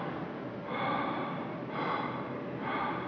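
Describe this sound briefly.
Sound-art playback through the installation's loudspeakers.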